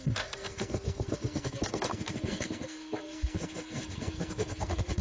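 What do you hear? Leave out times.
Portable lint remover raked quickly back and forth over car carpet to pull up dog hair.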